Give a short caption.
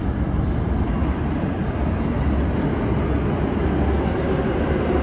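New York City Subway R142A train pulling into a station.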